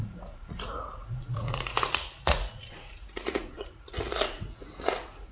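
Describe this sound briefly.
A mouthful of raw broccoli being chewed.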